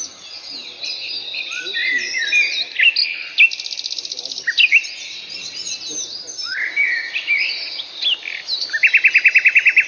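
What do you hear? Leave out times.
Forest birds singing in a lively chorus: several birds overlapping, many of them in fast trills of short repeated notes, with high chirps and whistled glides between.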